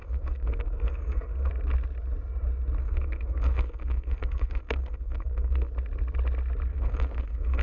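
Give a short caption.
Mountain bike riding over a rough dirt singletrack: a constant heavy rumble of wind on the microphone, with frequent knocks and rattles of the bike over bumps and roots.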